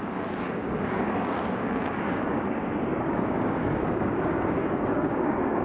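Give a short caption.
F-15 fighter jet passing overhead.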